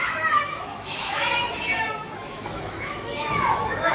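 Children in the audience shouting and calling out, several high voices at once.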